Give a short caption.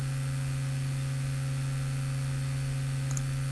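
Steady low electrical hum on the recording line.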